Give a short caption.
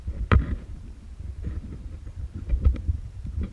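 Muffled low rumble broken by irregular knocks and short splashes, as choppy sea water slaps against a camera held just above the surface.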